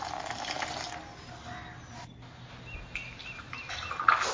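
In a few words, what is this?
pouring liquid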